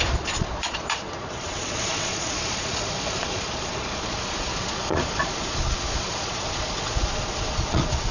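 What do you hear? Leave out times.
Blueberry pancake batter sizzling in oil on a hot cast-iron pan.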